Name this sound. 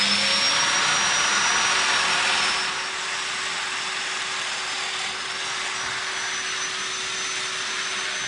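power tool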